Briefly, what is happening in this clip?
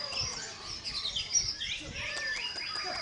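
Several white-rumped shamas (murai batu) singing at once: dense, overlapping runs of rapid whistles and chirps.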